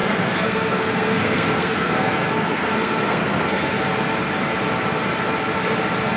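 Tobacco processing line machinery running: a steady mechanical din with several constant humming tones.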